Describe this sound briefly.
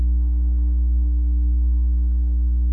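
Steady electrical mains hum on the recording: one loud, unchanging low tone with fainter higher overtones.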